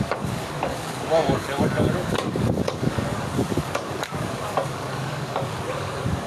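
Heavy meat cleaver chopping goat meat on a wooden stump chopping block: repeated sharp chops, unevenly spaced about a second apart.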